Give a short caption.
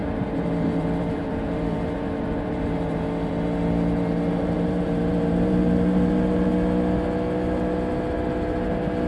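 Yamaha MT-10 crossplane inline-four pulling away and accelerating through the gears.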